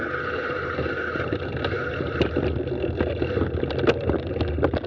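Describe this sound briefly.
Mountain bike rolling fast down a dirt singletrack: a continuous rushing noise full of clatters and knocks as the bike rattles over rocks and roots, with a steady high whir that comes and goes.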